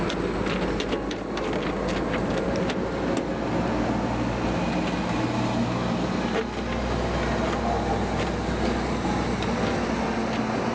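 Steady low rumble of a vehicle engine running, with scattered light clicks and taps.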